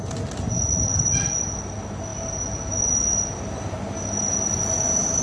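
EM120 track inspection car approaching along the rails: a steady low rumble with a steady high-pitched squeal over it.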